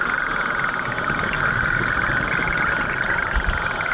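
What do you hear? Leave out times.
Underwater sound inside a GoPro housing during a scuba dive: a steady hiss.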